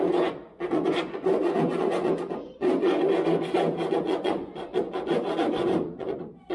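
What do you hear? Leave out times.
Hand file rasping back and forth on the edge of a freshly drilled hole in a combine's sheet-metal panel, taking off the burr left by drilling.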